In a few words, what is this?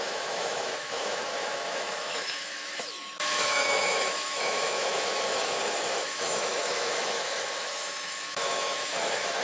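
table saw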